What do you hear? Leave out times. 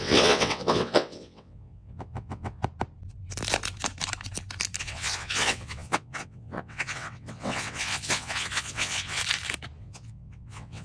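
Plastic wrappers crinkling and tearing in repeated bursts as toy-candy packaging is unwrapped by hand, with sharp clicks from hard plastic capsules being handled and opened.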